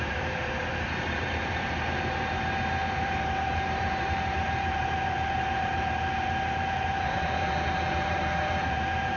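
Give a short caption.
Harrison Alpha 1550S CNC lathe's spindle running free at a steady speed, with a steady whine of several tones over a low hum from the headstock drive.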